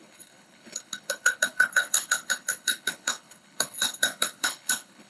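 Quick, sharp taps on a clear measuring cup held over a stainless saucepan, knocking the last of the beet sugar out of it. The taps come about four a second, with a short break midway.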